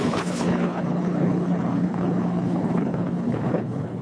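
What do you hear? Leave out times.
AgustaWestland A129 Mangusta attack helicopter taking off and climbing away overhead, its four-blade main rotor and turbines running loud.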